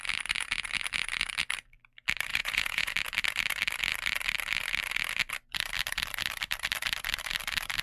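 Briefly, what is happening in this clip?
Fast typing on a Womier RD75 mechanical keyboard with Womier full-POM linear switches and double-shot PBT Cherry-profile keycaps: a continuous dense clatter of keystrokes. It breaks off into brief silences several times.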